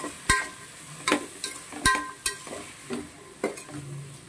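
Spatula scraping and knocking against the side of a pot while stirring chopped vegetables sautéing in oil, with a light sizzle underneath; about five sharp knocks.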